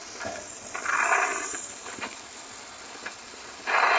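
Small gold/silver rain fountain firework hissing as it sprays a jet of sparks, with two louder surges of hiss, about a second in and again near the end.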